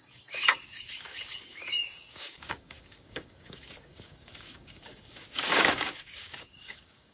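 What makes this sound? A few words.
bamboo poles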